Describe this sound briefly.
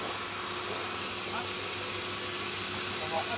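Track-laying work on a miniature railway: scattered metal clicks and knocks.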